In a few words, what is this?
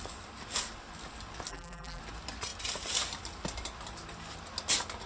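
digging tool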